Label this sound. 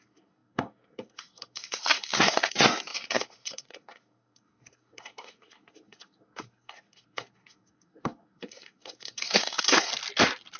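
card pack wrapper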